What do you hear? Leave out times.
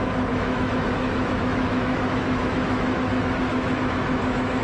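Heavy asphalt paving equipment, a Roadtec SB-2500e Shuttle Buggy material transfer vehicle feeding a paver, running continuously under diesel power. It makes a loud, unchanging machine drone with a steady low hum.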